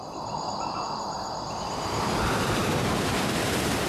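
A rushing noise like wind or surf that swells up over the first few seconds and then holds, with faint high steady tones early on.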